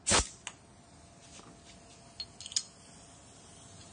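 A short, loud blast of escaping compressed air as the coiled air hose's quick coupler is released from the pneumatic air hammer, followed by a few light metallic clicks and clinks from handling the coupler and tool.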